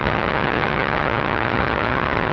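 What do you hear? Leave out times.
Motor and propeller of a radio-controlled Cessna 188 model running at high power, heard from a camera on its cowl as a loud, steady rush of noise.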